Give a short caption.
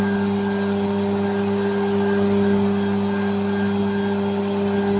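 Steady electrical hum, unchanging throughout.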